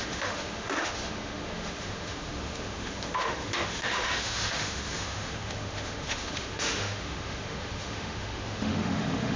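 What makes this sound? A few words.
pizza pan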